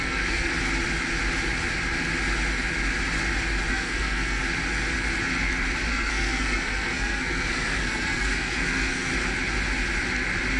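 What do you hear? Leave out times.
Ski-Doo snowmobile running steadily at trail speed, heard from the rider's seat.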